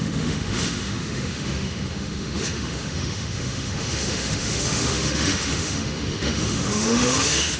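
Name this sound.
dirt bike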